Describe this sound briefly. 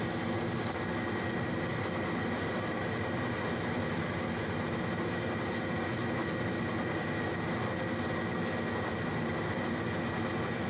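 A steady mechanical drone with a thin, high steady whine running through it, unchanging throughout.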